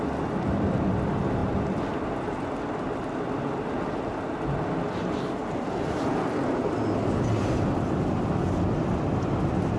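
Automatic car wash spraying water over the car, heard from inside the cabin: a steady, dense rushing rumble.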